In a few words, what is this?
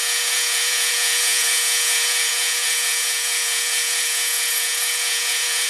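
lathe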